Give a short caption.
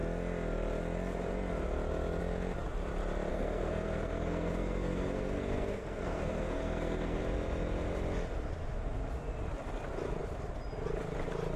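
Motorcycle engine being ridden through the gears, its pitch climbing under throttle and dropping at each shift, over a steady low rumble of wind on the microphone.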